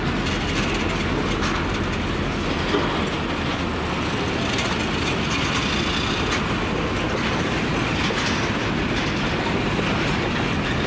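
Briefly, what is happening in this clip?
Freight train of grain hopper wagons and diesel locomotives rolling slowly past as it backs out of a siding: a steady rumble of wheels and engines.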